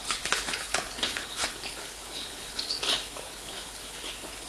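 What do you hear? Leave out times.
A man chewing a mouthful of steak pie with a dumpling crust, close to the microphone.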